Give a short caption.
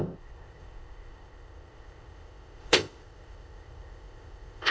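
A husky jumping up at a closed door and pawing at its handle.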